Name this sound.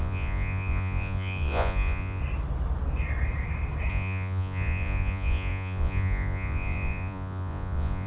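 bird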